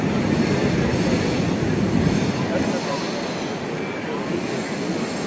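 Loud, steady rumble of city street noise, like passing traffic, with faint voices under it.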